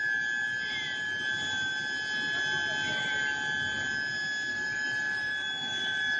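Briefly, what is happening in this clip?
Steel billet induction reheating furnace giving off a steady high-pitched whine over the noise of the mill machinery.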